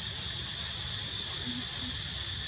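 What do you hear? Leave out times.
Steady high-pitched drone of insects in the surrounding trees, over a low steady rumble.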